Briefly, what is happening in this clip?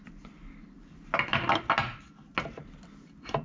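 Cast aluminium oil pump housing being test-fitted by hand against an engine block, clinking and scraping on the metal.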